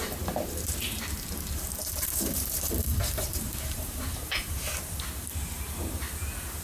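Cumin seeds and a bay leaf frying in hot oil in a non-stick pan: a light crackle with scattered small pops, stirred with a wooden spatula, over a low steady hum.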